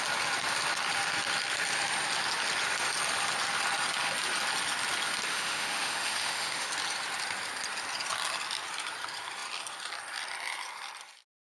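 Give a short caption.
HO-scale model train running along the track, a steady mechanical whirr of its motor and gears with scattered clicks of the wheels over the rails.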